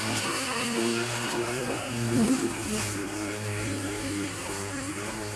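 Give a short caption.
Random orbital sander running on pine, a humming motor whose pitch wavers slightly as it is pressed and moved over the wood.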